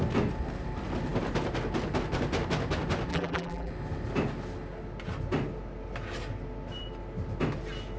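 A quick run of light knocks and clicks, about five or six a second, then a few scattered ones, over a steady machine hum. Two short high beeps come near the end.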